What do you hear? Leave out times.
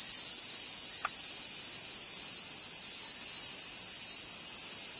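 Steady, high-pitched chorus of summer insects, an unbroken shrill hiss that holds an even level throughout.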